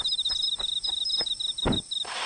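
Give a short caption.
Night insect chorus.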